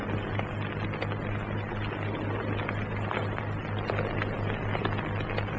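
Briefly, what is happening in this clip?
Steady low hum with scattered clicks and crackle.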